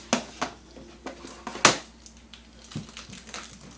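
Hard objects being handled and set down on a table: several sharp clacks and knocks, the loudest a little under two seconds in.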